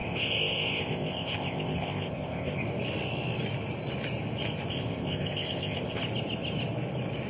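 Birds chirping and trilling in repeated short runs over a steady low rumble of background noise.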